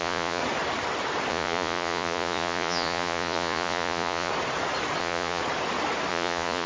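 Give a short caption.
Steady rushing of running water, like a stream.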